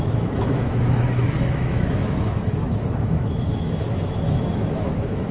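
Steady roadside traffic noise with a continuous low engine hum, and a faint thin high tone lasting about a second midway through.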